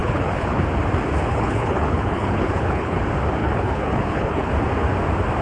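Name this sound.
river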